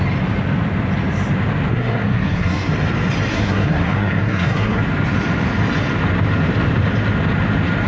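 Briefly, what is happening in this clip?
Steady road noise inside a car cabin at highway speed: a low engine and tyre hum under a broad rush of wind and road noise.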